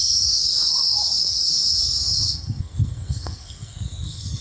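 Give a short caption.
Insect chorus.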